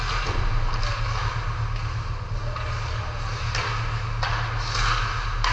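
Ice hockey play in a rink: skates scraping the ice and sticks working the puck, with several sharp knocks in the second half, over a steady low hum.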